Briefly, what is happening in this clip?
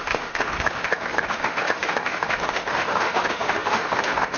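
A small audience applauding: many pairs of hands clapping in a dense, steady patter.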